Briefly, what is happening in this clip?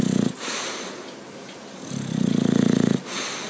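Sleeping bulldog snoring in a slow, even rhythm.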